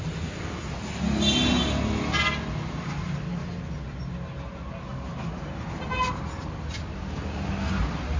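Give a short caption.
Steady low rumble of motor traffic running nearby.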